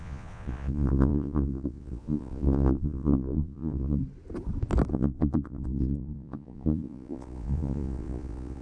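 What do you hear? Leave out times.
Water moving around an action camera held underwater, heard through its waterproof housing: a muffled low rumble with scattered clicks and knocks.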